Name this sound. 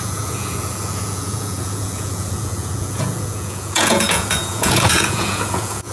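running water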